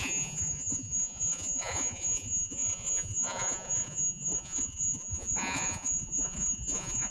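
Crickets chirping in a steady, rapid high-pitched pulse, with a few brief soft swishes of someone kicking.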